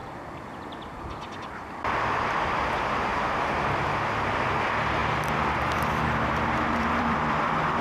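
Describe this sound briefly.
A few faint small-bird chirps over quiet outdoor ambience.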